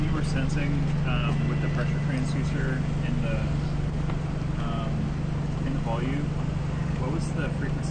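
A steady low mechanical hum that holds constant under indistinct talking.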